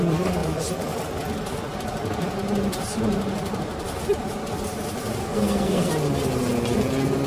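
Indistinct voices of people talking among shoppers, over a steady background din, with one short click about four seconds in.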